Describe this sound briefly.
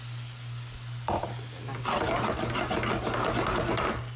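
Shrimp and vegetables sizzling in a hot skillet as they are stirred.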